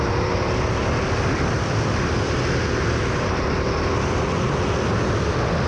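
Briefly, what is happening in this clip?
Go-kart engine running hard, heard from the driver's seat, its pitch climbing and falling with the throttle.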